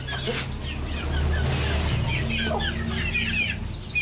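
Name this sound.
bird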